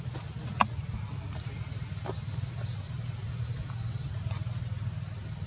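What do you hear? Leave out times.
Outdoor ambience.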